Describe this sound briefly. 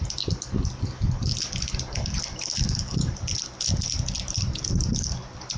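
Plastic candy packaging crinkling and rustling as it is handled: irregular crackles and clicks with soft bumps.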